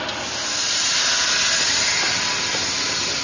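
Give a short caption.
Steady hiss over a low machine hum.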